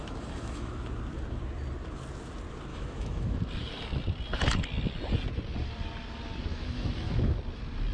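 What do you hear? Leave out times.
Wind buffeting the microphone in gusts, under a BMX bike riding, with several sharp knocks and clatters from the bike.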